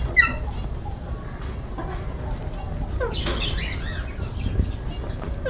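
Ringneck parakeets giving short, sharp chirping calls in a nest box: a loud one about half a second in, more around three and a half seconds, and another near the end.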